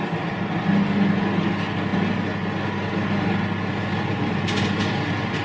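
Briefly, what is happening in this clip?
Several electric cooling fans running in a room.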